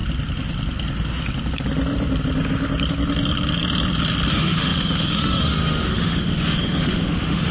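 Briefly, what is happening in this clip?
Side-by-side off-road vehicle engine running continuously under changing throttle, its revs rising and easing off, with occasional knocks and clatter.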